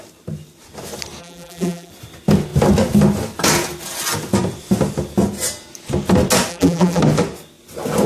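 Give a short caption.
Steel handsaw blade being pushed and wiggled into a large plastic tub, knocking and scraping against the tub's sides in irregular bursts.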